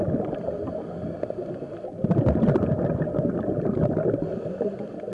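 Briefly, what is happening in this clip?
Underwater sound through a camera housing on a scuba dive.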